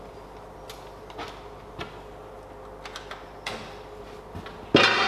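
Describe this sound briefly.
Light clicks and knocks of gear being handled on a steel wall rack.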